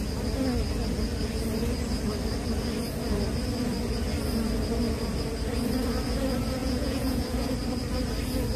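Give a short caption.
Korean native honeybees (Asian honeybees) buzzing around their hive entrance as they come and go: a continuous, wavering hum. A steady high-pitched tone runs behind it.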